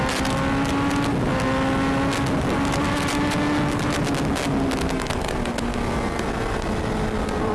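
Honda Fireblade's inline-four engine running under way, its note climbing, easing back around the middle and climbing again as the throttle is worked, over heavy wind rush on the microphone.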